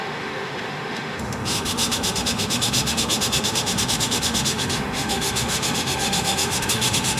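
Sandpaper rubbed back and forth over a plastic model car body in quick, even strokes, starting about a second in with a brief pause midway: smoothing out imperfections before primer.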